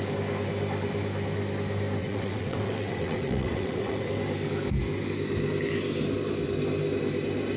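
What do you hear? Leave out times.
Candy Grand'O Vita 7 kg front-loading washing machine running a 90-degree boil wash: a steady motor hum as the drum turns its water and suds.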